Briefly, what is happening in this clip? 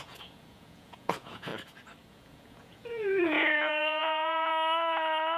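A few soft clicks over a low hiss.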